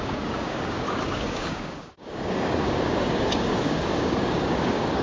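Steady rush of a shallow river running over rocks and small rapids. The sound drops out for a moment about two seconds in, then comes back the same.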